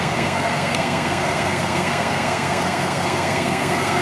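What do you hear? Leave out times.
Alsthom diesel-electric locomotive idling steadily while standing at the platform: a constant low engine drone with several steady hum tones that does not change.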